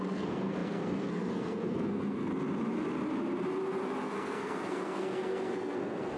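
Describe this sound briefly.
A pack of dirt-track racing trucks running at full race speed, their engines loud and blending into one sound.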